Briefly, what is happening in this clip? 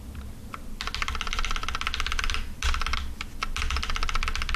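Mechanical keyboard's Shift key, fitted with a lubed NovelKeys Blueberry tactile switch on a lighter spring swap, being pressed over and over: a few separate clacks.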